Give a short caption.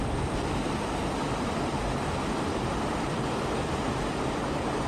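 Creek water spilling over a small concrete weir: a steady, even rushing noise.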